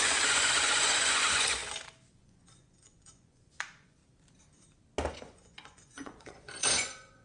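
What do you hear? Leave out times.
DeWalt cordless drill with a step bit drilling out the slot of a metal mounting bracket held in a bench vise.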